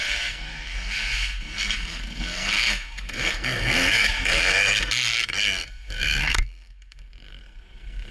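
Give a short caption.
Enduro dirt bike engines revving hard, pitch rising and falling as the riders fight up a steep slope, in two long spells.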